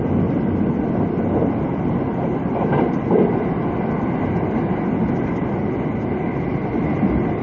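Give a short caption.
Thunderbird limited-express electric train running at speed, heard inside the passenger cabin: a steady rumble of wheels on rail with a faint steady whine, broken by a few louder knocks.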